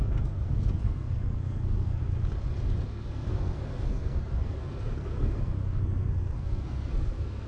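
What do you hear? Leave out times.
Inline skate wheels rolling over rough concrete with wind buffeting the microphone: a steady low rumble that keeps rising and falling.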